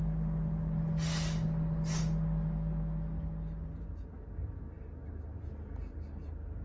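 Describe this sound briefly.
Steady low electrical hum inside a standing railway passenger coach.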